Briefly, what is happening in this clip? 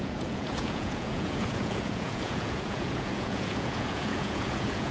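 Mountain stream water rushing and splashing over rocks in a small cascade, a steady rush that stays even throughout.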